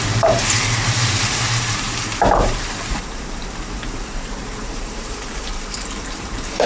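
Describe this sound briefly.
Sliced onions sizzling in hot oil in a non-stick stir-fry pan.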